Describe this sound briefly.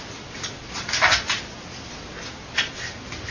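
A dreaming dog's sleep noises: a string of short, muffled huffs and yips at irregular intervals.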